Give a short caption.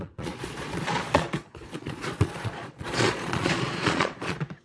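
Brown kraft packing paper and a cardboard shipping box being handled and pulled apart, rustling and crinkling in irregular bursts with scattered sharp crackles and knocks.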